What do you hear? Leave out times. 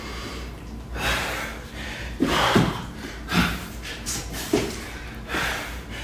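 A man breathing hard in gasps and snorts from the exertion of repeated bar-facing burpees.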